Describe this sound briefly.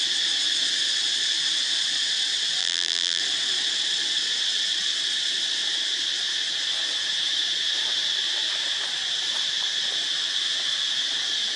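A dense chorus of insects droning steadily at a high pitch.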